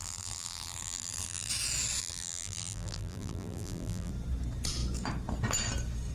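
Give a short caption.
Glass cutter scoring a sheet of stained glass.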